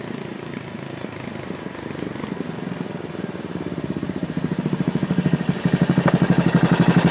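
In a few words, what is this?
motorcycle exhaust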